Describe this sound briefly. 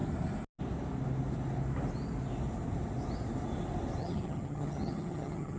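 Steady rushing roar of the gas burner under a large pot of simmering chicken kurma.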